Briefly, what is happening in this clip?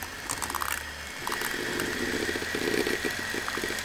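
Electric hand mixer running with its beaters whipping a thick condensed-milk-and-lemon mousse in a glass jug, with clicking and rattling as the beaters knock the glass.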